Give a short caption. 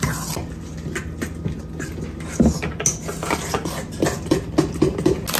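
A utensil stirring cornbread batter in a stainless steel mixing bowl: irregular small clicks and taps against the metal.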